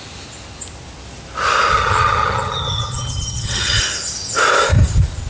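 A person's faint breathing: a long exhale like a sigh, a shorter breath, then a quick sharper breath near the end, followed by two soft low thumps.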